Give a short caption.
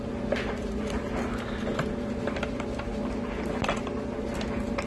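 A few sharp plastic clicks and light handling noises from the clips and parts of a fuel pump hanger assembly being worked by hand.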